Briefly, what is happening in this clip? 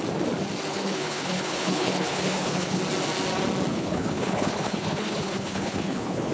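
Rotor aircraft (a chopper) in flight, its rotors giving a steady drone with a constant high whine on top and a hum whose pitch wavers slightly as it manoeuvres.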